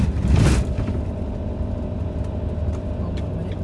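Campervan driving along a narrow country lane, heard from inside the cab: steady engine and road rumble, with a brief loud rush of noise in the first second. Faint regular ticking, about three a second, starts near the end.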